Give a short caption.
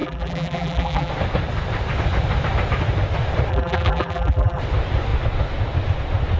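Steam train passing close by, its wheels clicking over the rail joints.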